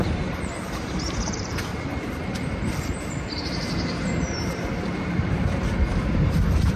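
Outdoor city ambience: a steady low rumble of distant traffic, with a few short bird chirps in the middle.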